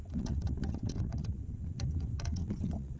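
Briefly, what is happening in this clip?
Wind noise on the microphone, with scattered light clicks from a baitcasting reel and rod as a fish is fought on a bent rod.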